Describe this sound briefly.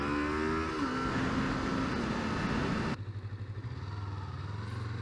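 Yamaha MT-25's 249 cc parallel-twin engine and exhaust, heard from the rider's seat.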